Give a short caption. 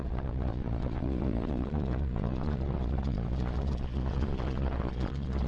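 Motorcycle engine running steadily as the bike rides a gravel road, under a heavy low rumble of wind on the onboard microphone.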